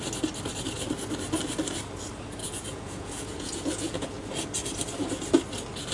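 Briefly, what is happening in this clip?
A wipe rubbed back and forth over a circuit board in irregular strokes, cleaning up the freshly reflowed solder joints of a RAM chip, with small clicks in between.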